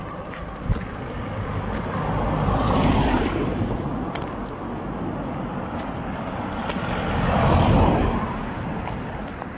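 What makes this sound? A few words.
car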